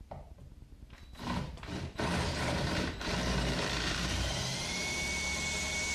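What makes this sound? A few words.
drill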